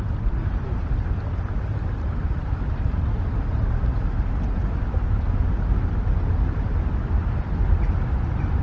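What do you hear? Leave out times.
Wind on the microphone: a steady low rumbling noise.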